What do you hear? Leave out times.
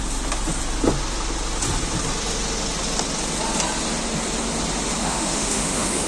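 Medium-size intercity bus running, heard as a steady, even noise with a low hum.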